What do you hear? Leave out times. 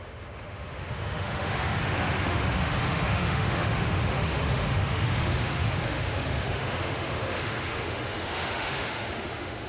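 Airbus A321neo jet engines running as the airliner taxis on the runway.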